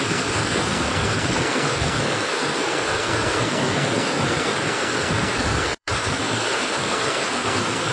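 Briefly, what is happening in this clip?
Heavy rain falling, a steady even hiss with no letup.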